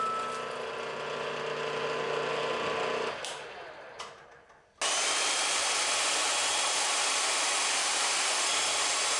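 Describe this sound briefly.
Milling machine spinning a hole saw down through a steel plate.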